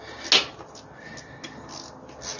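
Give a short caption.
Metal hand tools clicking and clinking against the engine as a ratchet and socket are worked on the alternator bolts.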